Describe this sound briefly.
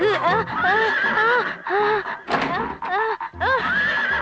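A woman's high-pitched cries, repeated in short rising-and-falling wails, as from the sting of a tattoo needle.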